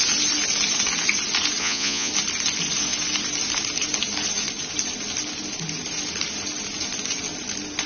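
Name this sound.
frying food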